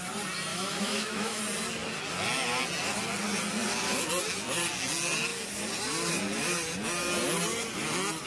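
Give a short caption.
A pack of small youth motocross bikes, two-stroke 85cc-class dirt bikes, racing past, with several engines revving up and down through the gears at once and overlapping, over a steady engine drone.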